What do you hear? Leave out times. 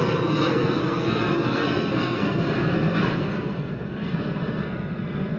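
A fixed-wing airplane passing overhead.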